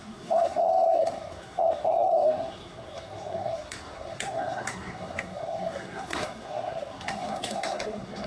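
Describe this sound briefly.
Spotted dove (tekukur) cooing.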